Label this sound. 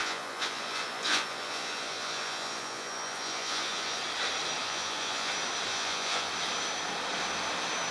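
background noise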